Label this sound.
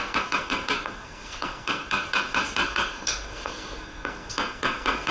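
surgical mallet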